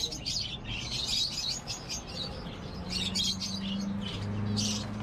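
Many caged budgerigars chirping and chattering rapidly and continuously. A steady low hum comes in about two and a half seconds in.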